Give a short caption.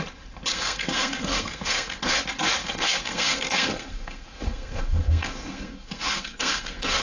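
A comb drawn through damp real hair, with a water spray bottle spritzing it, in clusters of quick strokes separated by short pauses.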